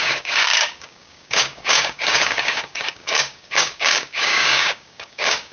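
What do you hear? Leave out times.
Cordless electric ratchet spinning out oil pan bolts.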